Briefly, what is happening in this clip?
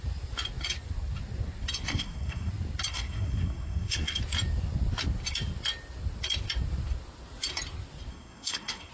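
A hand ratchet wrench clicking in irregular runs of short ticks while bolts are worked loose on the top end of a Caterpillar 3406B diesel engine.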